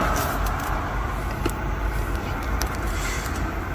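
Steady low vehicle rumble heard from inside a truck cab, with a couple of faint clicks.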